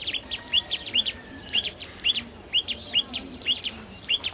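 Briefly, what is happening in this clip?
Small birds chirping.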